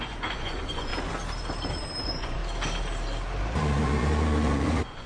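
A quieter stretch of scraping with scattered clicks, then a steady low heavy-engine drone that cuts in about three and a half seconds in, breaks off briefly and comes back at the very end.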